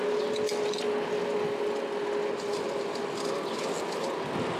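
Steady rushing noise of riding a bicycle along a street, with a single steady hum through most of it that fades near the end. A few light clicks come about a second in.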